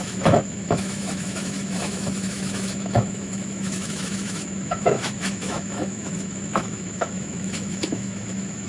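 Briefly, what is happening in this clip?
Wooden rifle stock hand-sanded with a folded pad.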